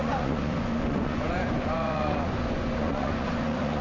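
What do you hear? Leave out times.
Motorboat engine running steadily under way, a loud, unbroken low drone.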